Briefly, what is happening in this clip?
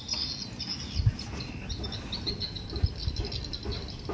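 Small birds chirping in quick runs of short, high-pitched notes, over a low rumble with a few dull knocks.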